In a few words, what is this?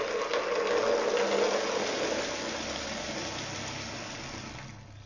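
water tap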